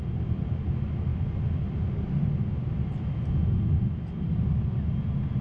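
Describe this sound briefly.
Airliner cabin noise in flight: a steady low roar of engines and airflow heard through the fuselage, with a faint steady high whine above it.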